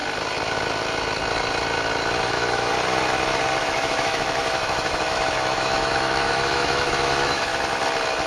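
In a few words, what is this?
moped engine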